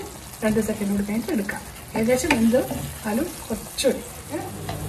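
Wooden spatula stirring and scraping a thick chicken curry in a nonstick pan as the curry sizzles, with a couple of sharp clicks of the spatula against the pan.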